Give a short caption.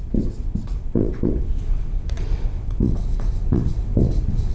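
Dry-erase marker writing on a whiteboard: a string of short, separate strokes as letters are drawn.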